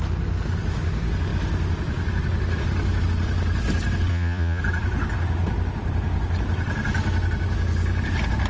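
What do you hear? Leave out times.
ATV engine running steadily beneath the rider as a continuous low drone.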